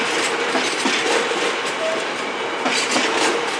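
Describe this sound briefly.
Freight train of hopper wagons rolling past.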